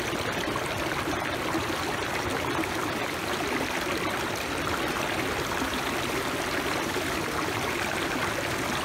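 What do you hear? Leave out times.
A shallow rocky mountain stream running steadily over stones.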